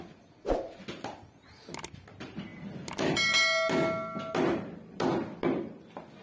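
Meat cleaver chopping goat meat and rib bone on a wooden chopping block: a run of sharp, irregular chops. A metallic ringing holds for about a second just past the middle.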